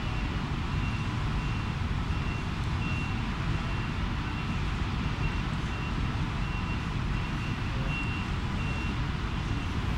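A vehicle's back-up alarm beeping, about two high beeps a second, over a steady low rumble of engines. The beeping stops near the end.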